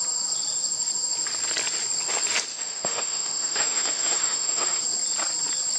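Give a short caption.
Steady, high-pitched chorus of insects droning without pause.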